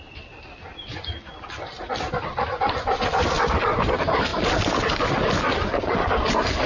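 A dog panting hard and fast close by, getting louder from about one and a half seconds in.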